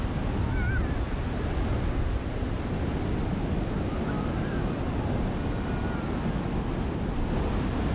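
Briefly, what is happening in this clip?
Sea surf washing steadily onto a sandy beach, with wind rumbling on the microphone and a few faint voices now and then.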